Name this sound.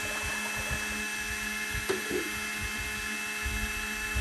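cream separator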